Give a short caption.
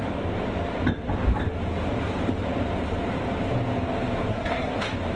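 JR West 201 series electric commuter train running on the rails, heard from its motor car MoHa 201-199: a steady running rumble with a constant hum and a few sharp clacks.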